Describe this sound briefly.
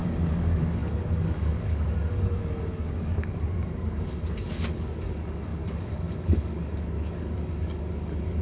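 Scania Omnilink city bus engine running with a steady low rumble.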